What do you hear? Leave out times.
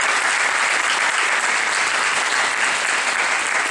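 Audience applauding steadily.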